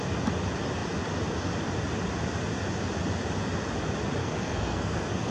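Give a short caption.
Water pouring over a low river weir: a steady rush of falling and churning water.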